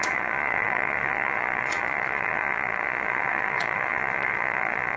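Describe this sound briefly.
Steady hiss from a Yaesu FT-847 receiving upper sideband on 432 MHz, with the four-Yagi EME array peaked on the sun: the hiss is solar noise raising the receiver's noise floor. The hiss is cut off above the sideband filter's passband, with a few faint ticks scattered through it.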